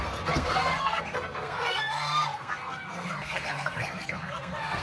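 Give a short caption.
A crowded flock of domestic geese honking continuously, many voices overlapping.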